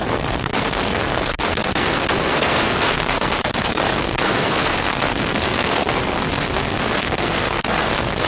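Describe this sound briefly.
Big forklift running under load as it moves a boat, heard as a loud, even rush of engine and machine noise with no clear pitch.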